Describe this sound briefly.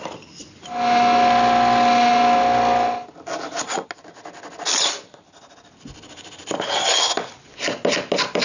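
A run of woodworking sounds.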